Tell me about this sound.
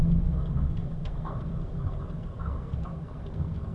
Soundscapes > Nature
Light rain recorded early in the morning at 5am. Rain is falling on the balcony, which is metallic and produces some interesting sound variations Recorded with Tascam Portacapture X6